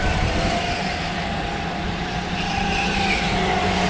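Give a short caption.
Several racing go-karts' engines running around the track, their pitch rising and falling as they accelerate, lift off for corners and pass by.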